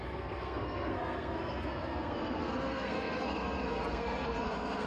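Steady, loud engine noise of a four-plane formation passing overhead: two EA-18G Growler jets flying with two Vought F4U Corsair propeller fighters, whose radial piston engines are Pratt & Whitney R-2800s.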